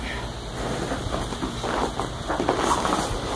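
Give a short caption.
Jiu-jitsu sparring in gis on foam mats: cotton gi cloth rustling and scuffing as the grapplers grip and shift, with scattered sharp knocks and thumps of bodies and limbs on the mats, coming and going irregularly.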